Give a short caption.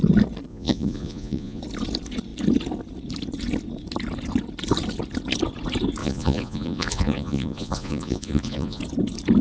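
Irregular splashing and knocking as people wade through shallow water and push a small sailing dinghy off.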